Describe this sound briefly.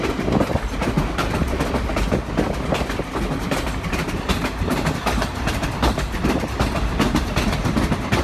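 Passenger train running at speed: a steady rumble with the clickety-clack of the carriage wheels on the track, heard at an open carriage window.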